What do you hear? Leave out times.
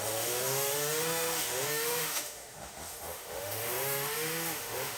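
Two-stroke chainsaw cutting through a fallen tree trunk, its engine pitch wavering up and down under load.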